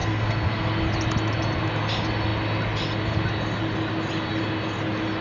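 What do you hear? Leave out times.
Boeing 767 jet engines running steadily at taxi power: an even rush of noise with a constant low hum.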